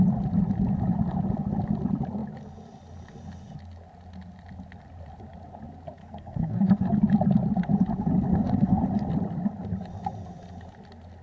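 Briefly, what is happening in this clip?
Scuba diver breathing through a regulator underwater.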